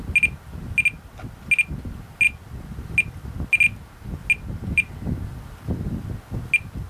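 Spektrum DX6 radio transmitter beeping as its scroll wheel is rolled and clicked to step through characters: about a dozen short, high beeps at uneven intervals, some in quick pairs, over a low rumble.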